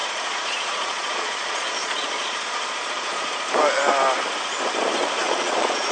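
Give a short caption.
Steady faint outdoor background noise.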